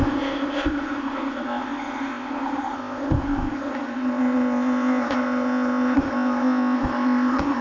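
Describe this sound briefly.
Makita router spindle on a CNC machine switched on at mid speed.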